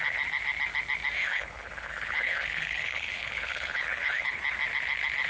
Sarnów, Poland - Stawy Sarnów (binaural)
evening tumult of water zoo.
frogs
26 May 2016, 21:01